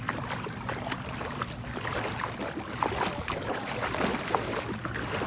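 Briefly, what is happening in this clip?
Feet wading through shallow seawater on a flooded sandy trail, with irregular splashing and sloshing.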